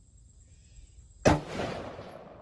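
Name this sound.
rifle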